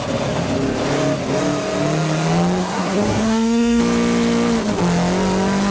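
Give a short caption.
Rallycross race car engine running hard at racing speed. Its pitch climbs and drops again and again as it is accelerated, shifted and lifted off through the corners.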